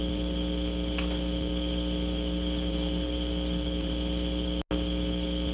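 Steady background hum made of several low tones, with a continuous high-pitched drone above it. There is a faint tick about half a second in, and the sound cuts out completely for a split second near the end.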